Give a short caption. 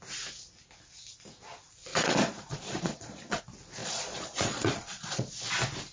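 Stapled cardboard shipping box being pried open by hand: the flap scraping and tearing free of its staples in irregular bursts.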